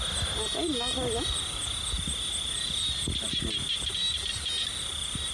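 Night insects, crickets, trilling steadily in a continuous high-pitched chorus. A low murmur of voice is heard about a second in, and there are a few soft knocks midway.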